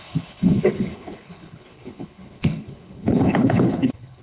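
Scattered light knocks and clicks, with a denser spell of clattering from about three seconds in that stops abruptly about a second later.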